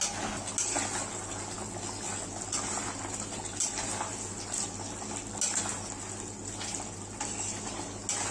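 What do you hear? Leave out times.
Spatula stirring chicken curry in a kadai: irregular sharp clinks and scrapes of the spatula against the pan over the low sizzle of the cooking gravy.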